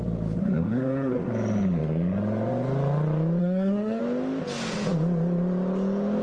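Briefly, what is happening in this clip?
Rally cars accelerating hard out of a tight hairpin one after another, engines revving up and dropping back repeatedly through gear changes, with tyre squeal and scrabbling.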